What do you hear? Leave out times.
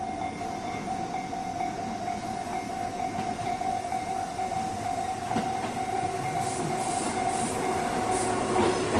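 Japanese railway level-crossing bell ringing steadily while a Tobu 8000-series two-car electric train runs past over the crossing.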